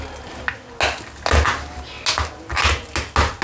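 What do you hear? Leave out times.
Clear plastic stretch wrap around a cardboard box crinkling and crackling as hands grip and pull at it, in about a dozen sharp, irregular crackles.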